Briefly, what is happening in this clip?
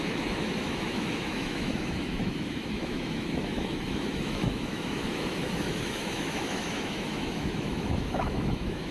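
Sea waves breaking and foamy surf washing up over the sand, a steady rush of water, with wind buffeting the microphone.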